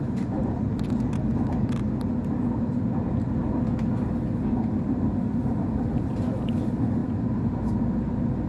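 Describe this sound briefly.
Busan–Gimhae Light Rail train running steadily at speed on its elevated track, heard from inside the front car.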